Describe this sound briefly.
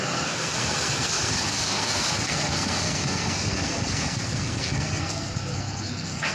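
Steady background rumble and hiss.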